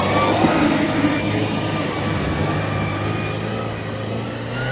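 Four-wheel-drive engine running at low speed as it crawls along a dirt track: a steady low hum that eases slightly near the end.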